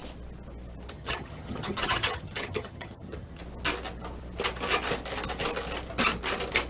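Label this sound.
handling noise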